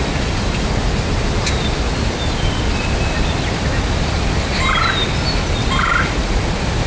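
Wild turkey gobblers gobbling twice, about a second apart near the end, over a steady low background rumble.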